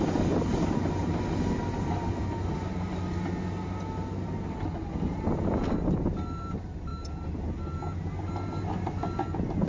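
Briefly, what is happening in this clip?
Komatsu D155A crawler bulldozer's diesel engine running under load, with its steel tracks clanking as it pushes and levels dirt.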